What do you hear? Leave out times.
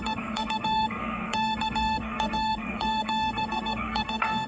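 Morse code sent by hand on a Morse key at a Heathkit amateur radio station, heard as a keyed mid-pitched beep spelling out dots and dashes in groups with short gaps between them: a call for a contact that nobody answers.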